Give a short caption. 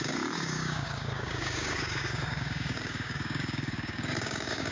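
Dirt bike engines running, the nearest idling with a rapid even firing beat.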